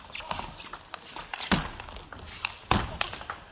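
Table tennis rally: a celluloid ball struck back and forth by rubber-faced rackets, with sharp hits about a second or two apart and lighter clicks of the ball bouncing on the table in between.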